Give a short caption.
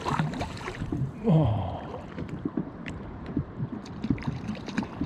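Small choppy waves lapping and splashing against a kayak hull.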